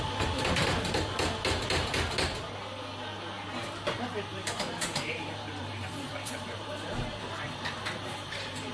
morgens im frühjahr 07, ausschankbetrieb
stimmengewirr, geschirr
project: :resonanzen - neanderland soundmap nrw: social ambiences/ listen to the people - in & outdoor nearfield recordingss